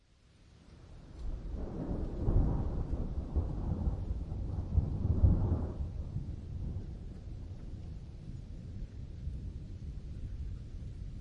Suburb ambience, light rain, raindrops on concrete, heavy wind, thunders. Recording was made with 3DIO + Sound Devices Mix Pre 10 II.